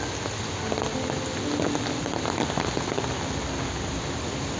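Steady rain falling, with a cluster of sharp, close drops tapping between about one and three seconds in.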